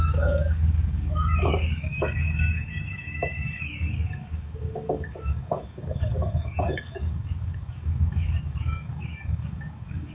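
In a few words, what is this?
bearing puller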